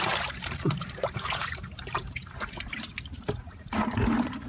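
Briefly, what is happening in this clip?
Hands splashing and sloshing in a shallow pool of muddy water while catching fish, with irregular drips and trickles and a few sharper splashes.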